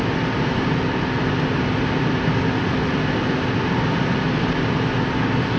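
Steady road noise and engine hum heard from inside a moving car's cabin at road speed.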